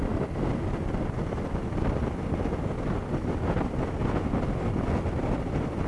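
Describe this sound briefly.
Steady wind rush buffeting the microphone of a camera mounted on a motorcycle at cruising speed, with the motorcycle's engine running underneath.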